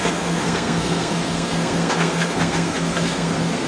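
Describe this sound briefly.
Lamy Safari fountain pen with an extra-fine steel nib writing on paper: faint, irregular scratching of the nib in short strokes, with a steady low hum underneath.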